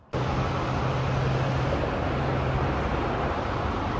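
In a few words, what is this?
traffic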